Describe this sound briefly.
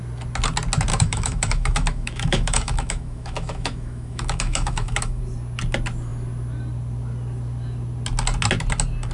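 Typing on a computer keyboard.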